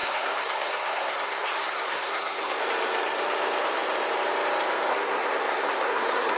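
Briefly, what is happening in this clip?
Garden-railway model locomotive and its wagons running along the track: a steady mechanical hum.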